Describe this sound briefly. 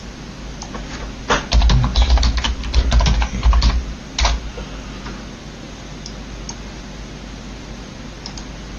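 Typing on a computer keyboard.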